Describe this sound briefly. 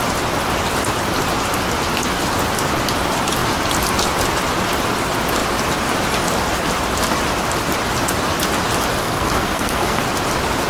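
Steady rain falling, an even hiss with scattered sharper ticks of individual drops.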